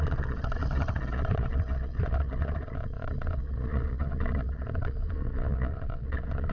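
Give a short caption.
An engine running steadily.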